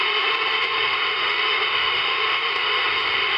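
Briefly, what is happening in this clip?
Ranger VR-9000 multimode CB receiver tuned to 27.515 MHz lower sideband, giving a steady hiss of static through its speaker with no voice coming through.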